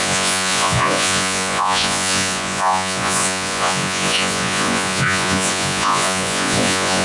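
Kitchen workroom sounds: irregular short knocks and clinks of dough-rolling and utensils, about one a second, over a faint steady hum.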